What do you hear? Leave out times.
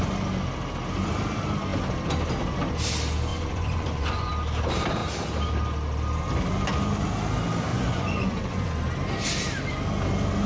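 Front-loader garbage truck's diesel engine running and revving up and down as its hydraulic arm works the bins, with repeated sharp clanks and bangs of metal and plastic.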